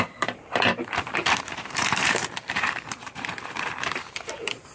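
Thin clear plastic McDonald's toy bag crinkling and rustling irregularly as it is opened by hand and the plush toy is pulled out.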